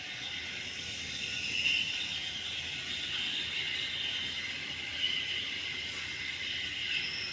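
Corn puff snack extruder line running: a steady mechanical rumble with a high hiss over it.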